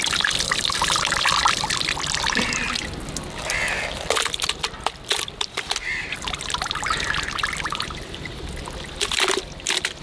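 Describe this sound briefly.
A kitchen knife chopping green beans on a wooden board.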